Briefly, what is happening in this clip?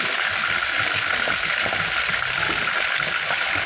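Besan-coated chicken pieces deep-frying in hot oil: a steady sizzle with fine crackling. The chicken is half cooked and has already been turned.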